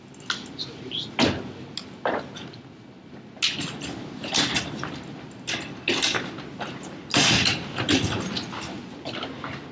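Metal-framed chairs being carried and set down on a hard floor: a string of knocks, clatters and scrapes, the loudest about seven and a half seconds in.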